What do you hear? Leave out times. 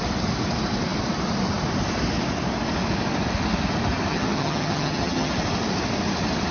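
Helicopter in flight, heard from inside the passenger cabin: a loud, steady din of engine and rotor noise that holds at an even level throughout.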